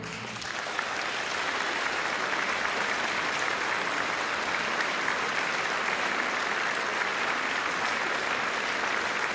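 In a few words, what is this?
audience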